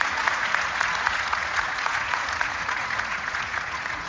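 Audience applauding, many hands clapping, slowly dying down.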